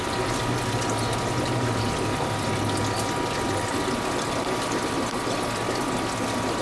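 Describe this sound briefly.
Aquarium filter and pump running steadily, with water bubbling and a constant hum.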